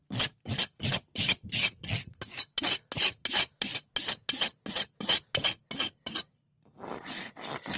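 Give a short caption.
A farrier's hoof rasp filing the outer wall of a shod horse's hoof in runs of quick back-and-forth strokes, with short pauses between them. This is the finishing dress of the wall after nailing on the shoe.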